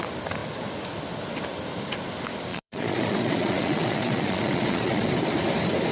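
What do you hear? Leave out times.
Footsteps crunching on a stony dirt trail over a faint background hiss.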